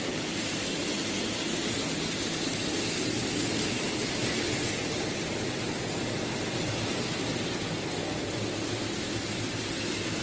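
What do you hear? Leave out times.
Märklin H0 model trains running on the layout, among them a 1962 BR 23 steam locomotive model hauling open freight wagons: a steady whirr of the locomotive motors and wheels rolling on the track.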